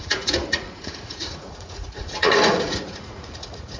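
Screwdriver levering under a rusted steel floor panel of a Leyland Moke: light metal scrapes and clicks, then one louder scrape or creak about two and a half seconds in. The panel does not pop free because a spot weld has not yet been fully drilled through.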